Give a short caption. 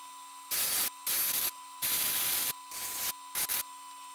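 Turning tool cutting a spinning sapele workpiece on a wood lathe.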